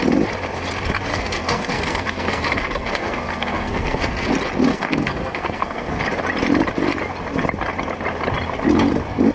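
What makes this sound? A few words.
dirt bike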